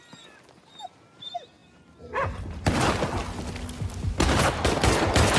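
Heavy gunfire in a shootout: after a quiet couple of seconds, a dense volley of gunshots breaks out about two and a half seconds in, many shots in quick succession.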